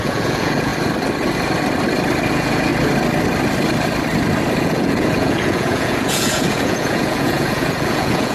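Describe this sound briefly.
Motorbike engine running steadily under way, with road and wind noise, heard from the rider's seat.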